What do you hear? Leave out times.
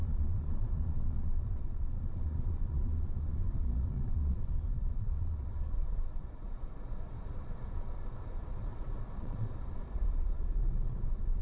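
A car driving, heard from inside the cabin.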